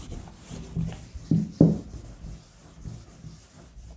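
Blackboard duster rubbing across a chalkboard in repeated wiping strokes, erasing chalk writing, with a couple of soft bumps about one and a half seconds in.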